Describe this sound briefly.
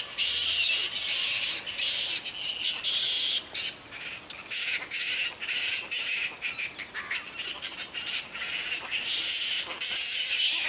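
A roosting colony of flying foxes (large fruit bats) calling.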